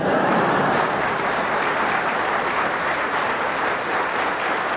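Large theatre audience applauding, breaking out suddenly and holding steady.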